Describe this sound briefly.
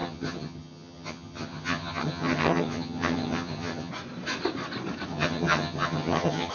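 Soft-coated wheaten terrier panting in quick, uneven breaths.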